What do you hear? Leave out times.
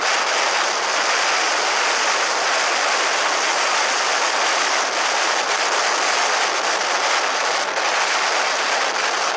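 Steady rush of wind and road noise from a motorcycle cruising at constant speed, picked up by a camera mounted on the bike, with no distinct engine note above it.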